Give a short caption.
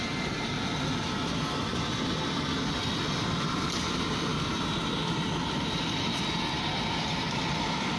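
Robotic floor scrubber-dryer running as it drives across a tiled floor: a steady mechanical drone and whir from its motors, with a faint high whine over it.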